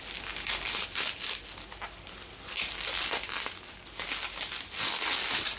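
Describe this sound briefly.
Plastic bubble wrap crinkling and crackling as it is pulled off and unwrapped from a small box by hand, with scattered sharp crackles.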